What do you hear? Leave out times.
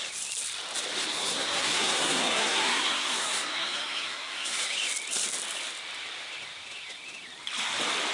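Small waves breaking and washing up a shingle beach.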